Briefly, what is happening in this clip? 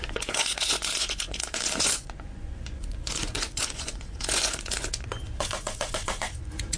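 Crinkly plastic snack bag handled and rustled.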